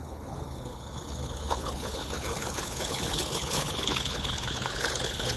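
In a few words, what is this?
model steam locomotive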